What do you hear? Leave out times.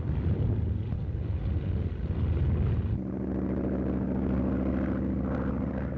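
Propeller aircraft engine droning steadily in flight, its pitch and level jumping abruptly a few times.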